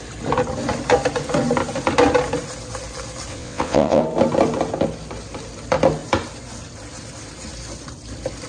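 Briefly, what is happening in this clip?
Kitchen faucet running into a stainless steel sink while dishes are washed by hand, with clinks and knocks of dishes and a plastic container being handled, scrubbed and rinsed.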